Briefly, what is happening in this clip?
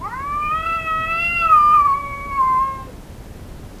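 Calico house cat giving one long, drawn-out territorial yowl at an intruding cat.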